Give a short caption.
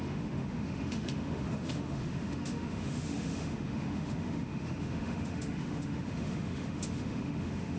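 Steady low cabin rumble inside an Airbus A350-900 taxiing, its Rolls-Royce Trent XWB engines at taxi idle, with faint steady whining tones over it and a few small clicks.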